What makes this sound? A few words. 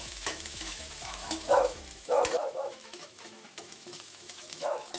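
stir-frying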